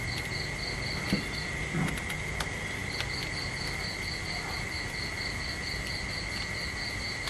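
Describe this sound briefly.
Insects calling in grass.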